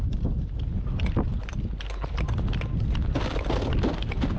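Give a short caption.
Wind buffeting the microphone in a steady rumble, with a dog's irregular splashing steps through shallow river water.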